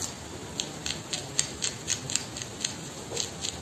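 Fingertips and long nails working through short hair at the scalp during a hair massage: a quick run of crisp crackling ticks, about four a second.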